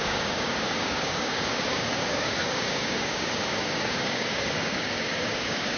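Steady rushing of a fast-flowing mountain river over rocks.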